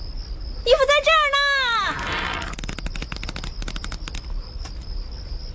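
A high voice calls out with falling pitch, then a rapid, irregular run of sharp clicks lasts about three seconds, over a steady high insect chirring.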